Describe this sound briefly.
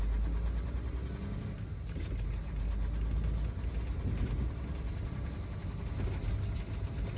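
A truck's engine running, a steady low drone.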